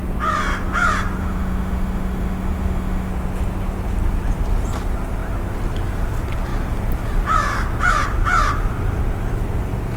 Montreal: Concordia University, Loyola (crows) - Concordia University, Loyola (crows)
equipment used: Microtrack II
Squawk!
QC, Canada